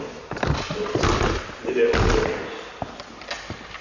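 Two heavy thumps about a second apart, with a voice speaking briefly between and after them and a few lighter knocks and clicks around them.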